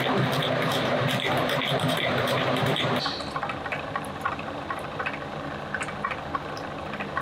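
Dense crackling and clicking over a hiss for about three seconds, then quieter, scattered sharp ticks and clicks while a magnetic stir plate spins a vortex in a beaker of water.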